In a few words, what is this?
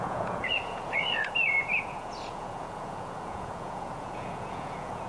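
bird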